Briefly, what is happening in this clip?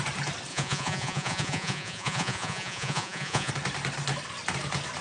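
Fast, continuous clatter of keys being typed on a keyboard, with a low hum that comes and goes underneath.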